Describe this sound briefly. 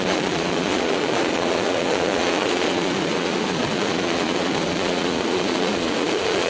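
Motorcycle engine revving up and shifting through the gears as it pulls away.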